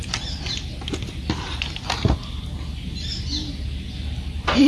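A goat bleats once, loud and wavering, starting near the end, over a low steady hum with a few faint clicks and taps before it.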